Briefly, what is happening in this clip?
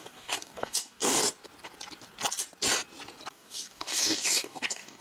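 Close-miked eating sounds.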